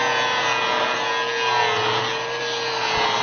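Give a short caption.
Angle grinder running over a softwood formwork board, roughly grinding the surface to make it look like an old beam.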